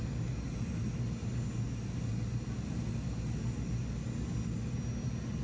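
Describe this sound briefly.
Steady cabin noise inside a Boeing 717 on final approach: a constant low drone of airflow and the rear-mounted Rolls-Royce BR715 jet engines, with faint high-pitched whines that shift slowly in pitch.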